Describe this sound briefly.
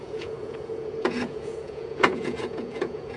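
Clicks, taps and scrapes of heatsinked FB-DIMM memory modules being handled and pressed into a Mac Pro memory riser card.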